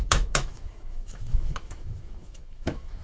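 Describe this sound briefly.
Hand hammer striking a punch to drive the stuck piston and hammer assembly out of a Wacker EHB10/100 demolition hammer's housing: a quick run of about ten sharp blows.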